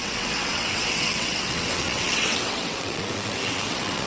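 Steady open-air noise beside calm sea water: light wind on the microphone mixed with the wash of water, with a faint steady low hum underneath.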